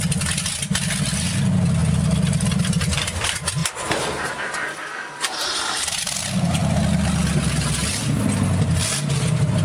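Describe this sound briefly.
The engine of a 1950 Ford F1 rat rod truck running with an uneven, pulsing low rumble.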